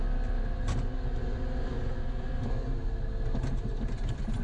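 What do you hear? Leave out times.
Cat 914G wheel loader's diesel engine running steadily as the machine drives, heard from inside the cab.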